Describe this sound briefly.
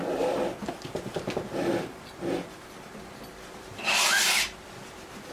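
Oil paint being rubbed and scraped onto a stretched canvas.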